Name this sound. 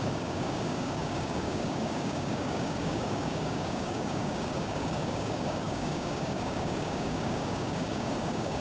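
stream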